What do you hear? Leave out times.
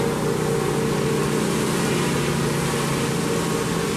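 Steady hum of a hovering drone's propellers, several close pitches wavering slightly, getting a little quieter over the stretch.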